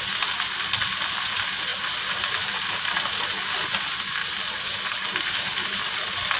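Hot oil sizzling steadily in a nonstick wok, frying a whole fish alongside sliced red bell pepper, shallots, garlic and chili.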